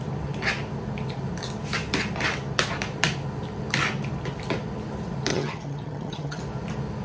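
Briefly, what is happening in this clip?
Spoons clicking and scraping on plates as two people eat rice fast, light irregular clicks over a steady low hum.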